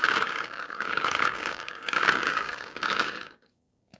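Hollow plastic surprise-egg capsules clattering against one another in a bowl as a hand stirs through them, stopping suddenly after about three and a half seconds. A single click follows near the end as one capsule is opened.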